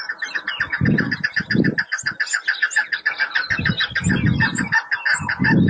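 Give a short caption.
Chukar partridges calling: a long, fast run of evenly spaced chattering notes.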